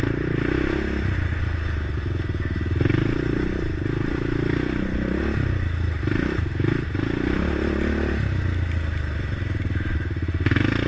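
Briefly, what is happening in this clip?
Crate late model race car's V8 engine running hard at racing speed, its note rising and falling with the throttle.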